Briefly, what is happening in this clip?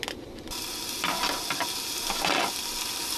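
Slices of wagyu beef sizzling in a hot frying pan on a portable gas canister stove. A few clicks and taps of handling come first.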